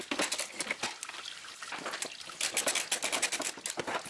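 Socket ratchet on an extension clicking rapidly as a short 10 mm bolt is backed out.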